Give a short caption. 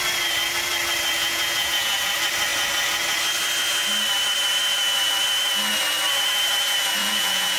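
Worx WX176L switch driver, a 20-volt cordless drill with a brushed motor, running steadily as a twist bit bores into a wooden board.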